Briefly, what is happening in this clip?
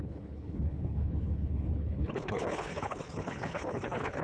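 Wind buffeting the microphone from the open window of a moving car.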